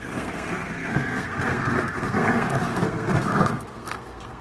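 Long-handled bristle brush scrubbing a soapy car body, a steady scrubbing noise that stops about three and a half seconds in.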